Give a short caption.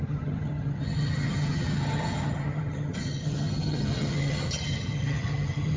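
Double-stack intermodal container train of well cars rolling past: a steady low rumble of steel wheels on rail, broken several times by bursts of high-pitched wheel squeal.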